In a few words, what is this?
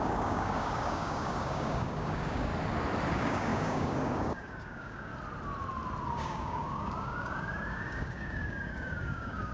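siren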